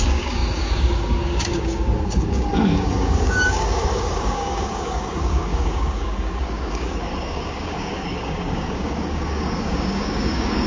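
Steady low rumble of road traffic heard from inside a car, with a few small clicks as a plastic water bottle is handled.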